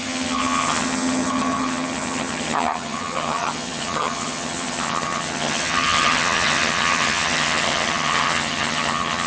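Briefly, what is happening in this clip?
Jammed road traffic.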